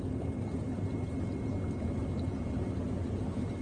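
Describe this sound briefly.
Steady rush of water pouring and circulating in a live-seafood tank, with a steady low hum underneath.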